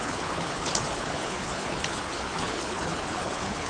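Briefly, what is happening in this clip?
Steady rain falling, with scattered sharp drops ticking.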